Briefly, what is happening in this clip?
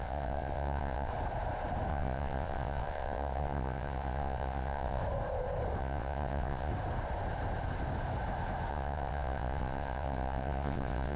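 Passenger train carriage running steadily along the track, with a continuous rumble and rush of wheels on rails, heard from the carriage window.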